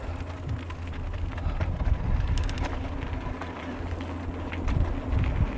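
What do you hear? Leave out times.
Mountain bike rolling over a gravel track: tyres crunching on loose stones, with many small clicks and rattles from the bike and a low wind rumble on the microphone.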